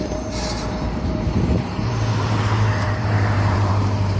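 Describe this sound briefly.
Electric tram running.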